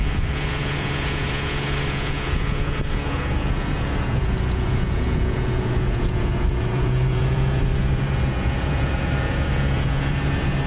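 1956 Johnson Javelin 30 HP two-cylinder two-stroke outboard running steadily at high speed, pushing the boat on plane, over the rush of water off the hull.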